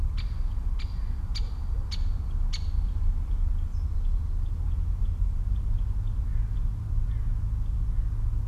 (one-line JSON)
{"title": "Šturmovci, Slovenia - bird's solo", "date": "2012-11-15 14:47:00", "description": "bird is singing on top of aspen tree and suddenly stops", "latitude": "46.38", "longitude": "15.93", "altitude": "213", "timezone": "Europe/Ljubljana"}